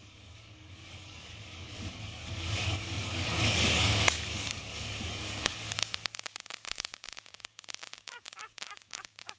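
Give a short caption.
Ground fountain firework spraying sparks.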